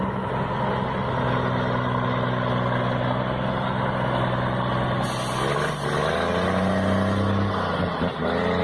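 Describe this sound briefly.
Heavy truck diesel engine with a straight-through exhaust running at a steady idle.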